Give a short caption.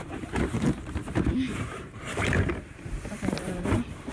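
Handling noises: a string of clicks, knocks and rustles, with a few short murmured bits of voice.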